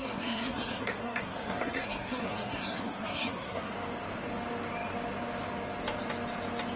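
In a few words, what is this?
canary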